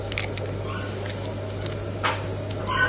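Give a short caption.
Beagle puppy yipping: a few faint yips early.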